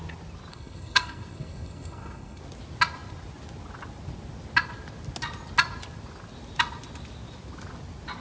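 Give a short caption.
Turkey calling.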